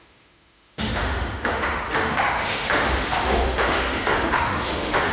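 Table tennis rally in a doubles match: the ball clicking off rackets and table in quick alternation, about two to three hits a second. The rally starts about a second in, after a brief near-silent gap.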